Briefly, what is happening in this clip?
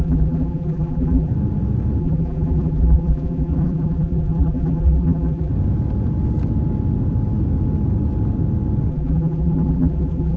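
Cabin sound of a Boeing 787-9's GEnx engines at takeoff thrust through liftoff and the initial climb: a loud, steady rumble.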